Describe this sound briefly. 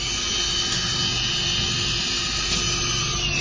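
Body handle of a vacuum roller cavitation slimming machine running on the skin.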